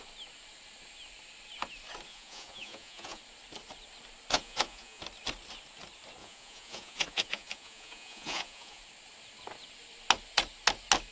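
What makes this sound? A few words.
knocking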